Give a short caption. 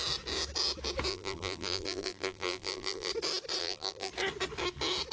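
Dwarf hamster chewing a fresh leaf.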